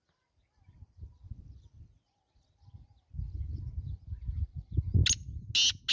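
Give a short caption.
Male black francolin calling.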